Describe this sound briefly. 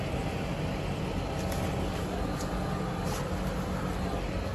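Steady, loud drone of running machinery with a low hum, unchanging throughout.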